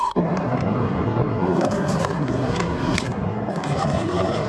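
A TV colour-bars glitch transition: a short burst of static with a steady 1 kHz test tone that cuts off after about a third of a second. It is followed by steady rushing noise with scattered small clicks.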